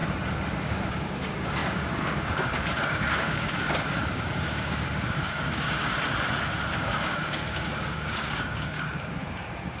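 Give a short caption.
Fendt 936 tractor's six-cylinder diesel running steadily under load, driving an FAE forestry mulcher whose rotor shreds young pine trees.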